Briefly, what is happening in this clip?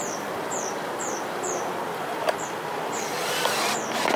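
Cordless drill running in about four short bursts against the wooden hive boxes, with sharp knocks between them. A bird sings series of short falling chirps in between, over a faint steady hum.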